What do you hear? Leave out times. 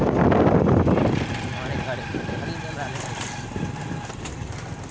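Wind rushing over a phone microphone on a moving motorcycle, with the bike's engine running underneath.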